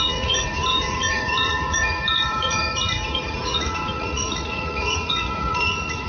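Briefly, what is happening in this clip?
Koshi chimes, bamboo-tube wind chimes with tuned metal rods inside, swayed by hand.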